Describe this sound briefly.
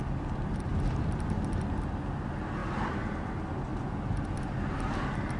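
Car driving along an open road, heard from inside the cabin: a steady rumble of engine and tyres on tarmac.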